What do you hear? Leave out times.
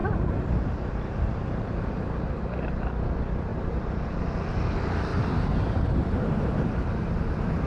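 Steady road noise of a motorcycle ride: the bike's engine and wind rushing over the microphone.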